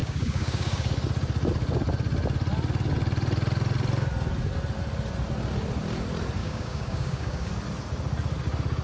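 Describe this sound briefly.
Motorcycle engine of a Philippine tricycle (motorcycle with sidecar) running steadily as it rides along the street, heard from on board.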